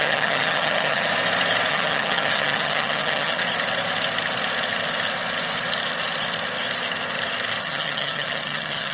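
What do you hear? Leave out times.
John Deere 9470RX four-track tractor's 13.5-litre diesel engine running steadily under load as it pulls a strip-till bar through the field.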